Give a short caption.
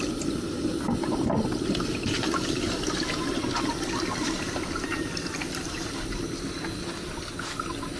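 Hands squeezing and kneading wet pounded palm nut fibre in an aluminium pot set in a plastic bowl: wet squelching and sloshing, with the palm nut juice trickling into the bowl as it is extracted.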